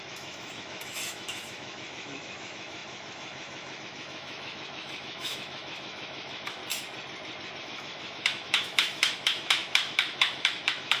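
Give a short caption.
A steady engine-like drone throughout.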